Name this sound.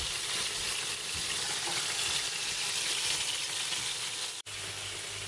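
frying pan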